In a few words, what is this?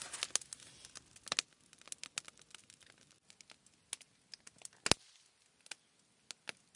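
campfire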